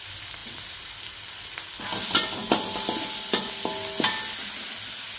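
Spice paste with bay leaves and green chilies sizzling in hot oil in an aluminium wok. From about one and a half seconds in, a metal spatula scrapes and clinks against the wok several times as the paste is stir-fried, and each clink rings briefly.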